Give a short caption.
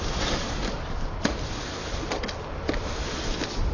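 Cable being fed by hand into corrugated plastic duct, with scattered scrapes and knocks as it rubs the duct, under a steady rumble of wind buffeting the microphone.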